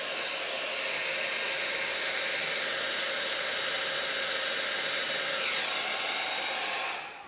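Handheld hair dryer blowing a steady rush of air with a faint motor whine, used to push wet acrylic paint across a canvas in a Dutch pour. It is switched off near the end and dies away.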